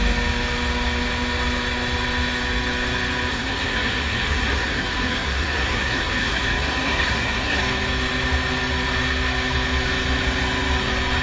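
Rieju RS3 NKD 50's small two-stroke engine running at a steady pitch while the moped cruises, with low wind and road rumble on the microphone.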